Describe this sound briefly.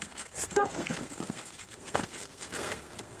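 Domestic geese honking in short calls a few times, over constant crunching footsteps in snow.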